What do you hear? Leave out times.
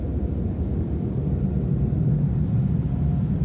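An automatic car wash working over the car, heard from inside the cabin: a steady rumble of water spray and machinery on the body and windows that grows steadily louder.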